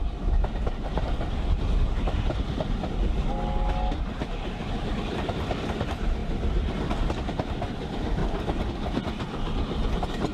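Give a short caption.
The two steam locomotives at the head of the train, A4 Pacific 60007 Sir Nigel Gresley and Britannia-class 70000 Britannia, working the train, heard from a carriage window behind them. Their exhaust and the clickety-clack of the coaches' wheels over the rail joints make a steady, loud noise.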